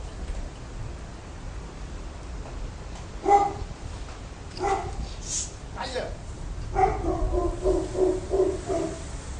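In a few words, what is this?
dog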